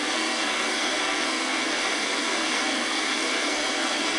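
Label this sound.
noise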